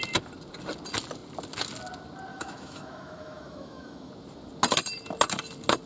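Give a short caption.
Small metal hand tool chipping and scraping at a rocky tunnel wall.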